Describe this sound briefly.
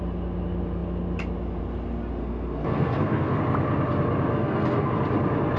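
Heavy machinery's diesel engine running steadily.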